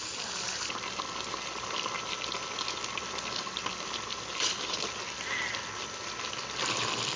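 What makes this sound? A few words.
simmering pot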